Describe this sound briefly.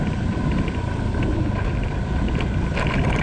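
Motorbike running along at a steady road speed, its engine rumble mixed with wind on the microphone.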